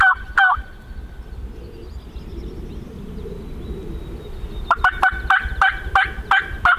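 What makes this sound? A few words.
crow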